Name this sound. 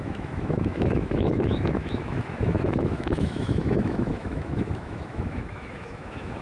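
wind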